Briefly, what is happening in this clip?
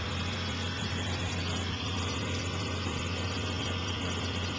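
Tractor diesel engine and pull-type forage harvester running steadily under load while chopping corn silage, heard from inside the tractor cab as a steady low drone.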